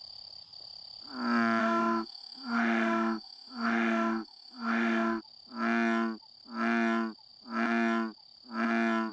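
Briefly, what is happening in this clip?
A male American bullfrog giving its breeding-season advertisement call.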